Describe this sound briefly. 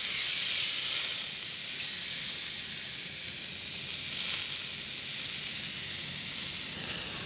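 Bison tomahawk steak sizzling steadily in oil on a griddle plate heated to about 560 degrees, a hard high-heat sear.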